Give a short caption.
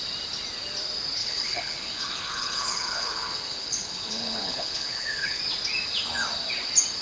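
Evening ambience.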